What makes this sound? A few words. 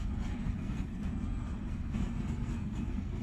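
freight train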